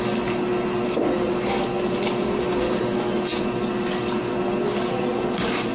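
Mukbang eating sounds: moist chewing of rice and cabbage, with fingers squishing and pinching rice on a plate by hand. A sharp knock comes about a second in and a smaller one near the end, over a steady hum.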